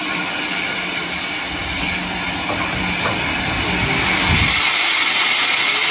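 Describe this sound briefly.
Steam hissing from the steam locomotive 45596 Bahamas, an LMS Jubilee 4-6-0.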